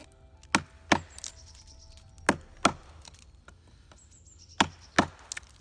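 A wooden baton striking the spine of a fixed-blade knife, driving the blade into an old dead log. Six sharp knocks come in three pairs, the two blows of each pair about a third of a second apart.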